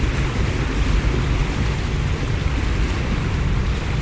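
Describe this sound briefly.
Steady shoreline ambience: an even hiss of small waves washing on the beach, over a low, steady drone of a distant engine.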